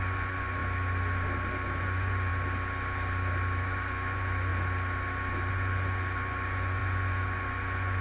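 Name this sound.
electrical hum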